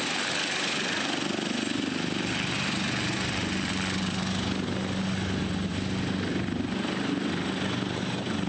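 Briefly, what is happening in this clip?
AgustaWestland AW139 air ambulance helicopter running on the ground with its rotor turning.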